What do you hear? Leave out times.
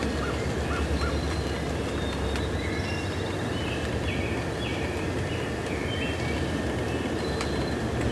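Outdoor field-edge ambience: small songbirds chirping and calling in short phrases over a low, steady rumble.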